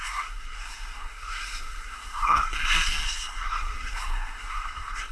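Small multirotor's SunnySky 2205 2300KV brushless motors on a 4-cell battery, whining in flight. The pitch swoops up and down as the throttle is worked, with the sharpest climb about two and a half to three seconds in.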